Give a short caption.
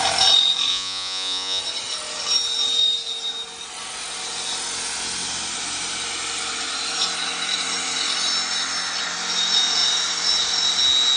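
Corded electric hand drill running steadily with a high squeal that comes and goes as its bit bores into the threaded steel end of a donkey cart's axle spindle.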